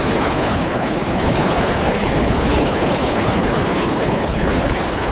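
Ocean surf breaking and washing up a sandy beach, a steady rush of waves.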